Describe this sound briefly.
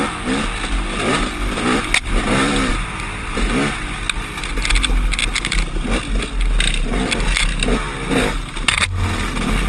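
KTM 300 XC-W two-stroke dirt bike engine revving up and down as the throttle is worked along a twisty trail, with sharp knocks and clatter now and then from the bike hitting roots and ruts.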